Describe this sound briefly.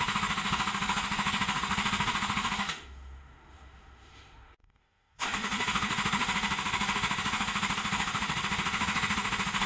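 Kawasaki Ultra 260X supercharged four-cylinder four-stroke engine spun on its electric starter with the plugs out for a compression test.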